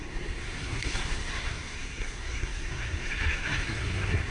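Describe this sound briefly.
Wind rushing over an action camera's microphone while skiing downhill, a steady low rumble, with the hiss of skis sliding on packed snow coming and going.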